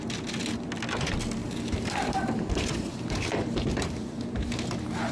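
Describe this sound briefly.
Steady motor hum with scattered sharp knocks and clicks, from dryer vent cleaning with a rotary brush on a flexible rod.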